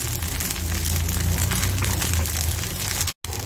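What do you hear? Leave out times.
A rava dosa sizzling and crackling as it cooks in a non-stick pan, over a steady low hum.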